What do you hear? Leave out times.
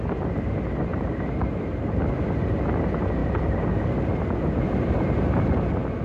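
Inside a semi truck cab at highway cruising speed: a steady drone of engine, tyre and wind noise, with a faint high whine.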